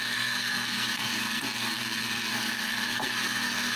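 Small geared electric motor in a Rolls-Royce Silver Cloud heater water-tap actuator running steadily, driving its arm from the closed position round to fully open, with a few light clicks from the mechanism. It stops right at the end.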